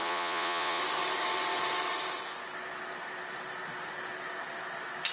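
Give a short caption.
Twist drill spinning in a machine drill chuck, drilling a tap-drill hole for a 1/4-20 thread into a metal bracket.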